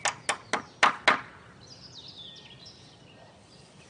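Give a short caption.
Hammer driving nails into wooden fence boards.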